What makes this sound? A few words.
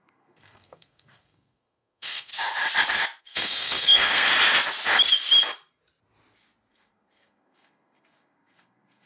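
spray can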